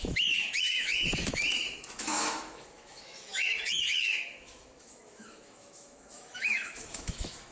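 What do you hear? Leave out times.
Cockatiels flapping their wings as several birds take off and land on the perch.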